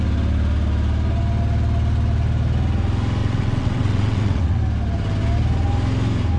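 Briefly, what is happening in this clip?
ATV engine started cold in freezing weather and running.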